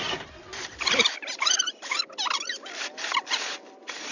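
Electric motor and geartrain of a 1/10-scale RC crawler whining in short, rising bursts of throttle while it struggles up a sandy climb, tyres scrabbling.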